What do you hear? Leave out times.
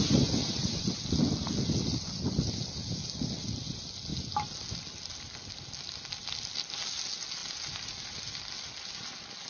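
Butter sizzling in a hot frying pan over a wood fire, a steady hiss.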